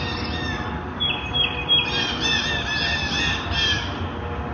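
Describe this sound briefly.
Wild birds calling outdoors.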